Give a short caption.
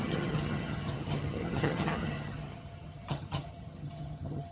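Sotetsu electric commuter trains passing close by, wheels clacking over the rails, with tones that rise and fall in pitch early on.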